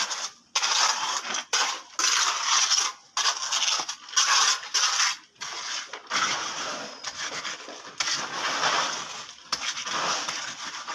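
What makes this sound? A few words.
concrete float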